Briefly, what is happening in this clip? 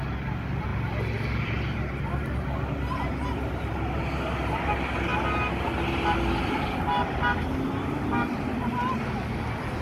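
Engines of several school buses racing around a speedway track, a steady drone that swells and fades as the buses pass. Crowd voices are mixed in.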